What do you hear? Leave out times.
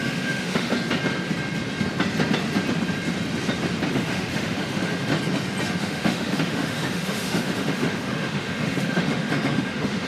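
Double-stack container train cars rolling past at speed, a steady rumble with wheels clicking on the rails. A thin steady high-pitched ring runs over it.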